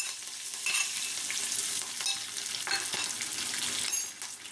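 Mustard seeds, cumin, sesame seeds and curry leaves crackling and sizzling in hot oil in a kadhai as a tempering (tadka), a steady crackle scattered with small pops and a few sharper clicks.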